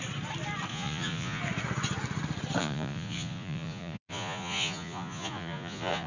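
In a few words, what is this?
vehicle engine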